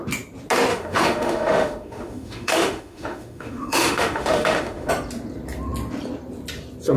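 Spoon and dishes clicking and knocking at the table while eating, several sharp clicks a second or more apart, with a louder knock near the end.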